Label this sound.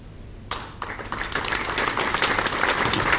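audience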